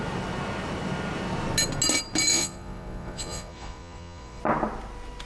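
Stainless-steel rigging fittings clinking against each other a few times in quick succession, ringing briefly, followed about two seconds later by a single sharper knock over a faint steady room hum.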